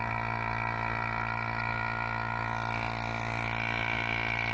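Electric A/C vacuum pump running steadily as it pulls a deep vacuum, past 20 inches of mercury, on an empty refrigerant recovery cylinder. It is a steady low drone, with a brighter, higher note swelling in about two and a half to three and a half seconds in.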